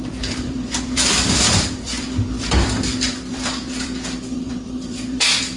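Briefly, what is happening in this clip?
Kitchen handling noises: scattered knocks and clicks of dishes and kitchen items being set down and moved on a counter.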